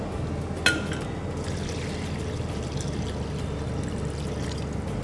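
Water poured from a glass jug into a pan of rice, starting a little under one and a half seconds in. A sharp clink comes about half a second in.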